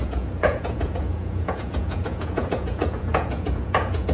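Chef's knife chopping fresh rosemary on a plastic cutting board: rapid, even knocks of the blade on the board, with a few harder strikes about once a second.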